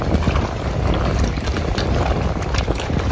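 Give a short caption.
Wind buffeting the microphone, an uneven low rumble, over the wash of choppy water around the pier pilings and moored boats.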